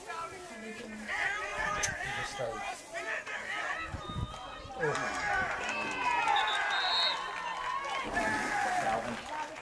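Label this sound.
crowd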